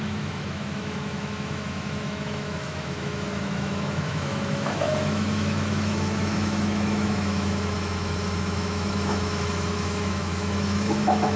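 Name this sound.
excavator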